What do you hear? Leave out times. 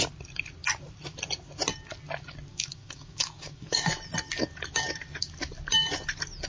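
Close-up chewing of es campur, a milky mixed ice dessert with jelly cubes, with irregular wet crunches and clicks, and a metal spoon clicking against the ceramic bowl.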